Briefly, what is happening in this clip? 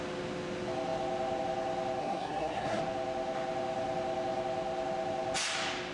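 A Kobe Municipal Subway train pulling away.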